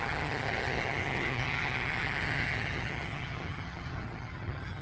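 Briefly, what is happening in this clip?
Wind rumbling on the microphone, with a car passing on the road.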